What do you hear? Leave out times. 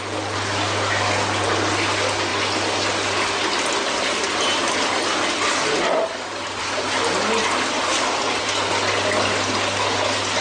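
Water running steadily into an aquarium from a hose at the surface, over a low steady pump hum.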